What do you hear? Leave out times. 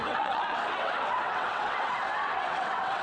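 A theatre audience laughing and chuckling, many voices overlapping.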